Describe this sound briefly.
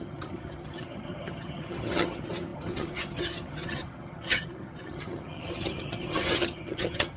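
Plastic PE rattan strands being woven by hand, rustling and clicking against each other in irregular light clicks and scrapes, over a faint steady hum.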